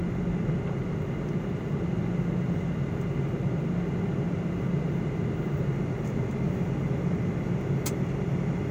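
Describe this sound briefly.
Jet airliner's engines and airflow heard from inside the passenger cabin: a steady, even drone with a strong low hum.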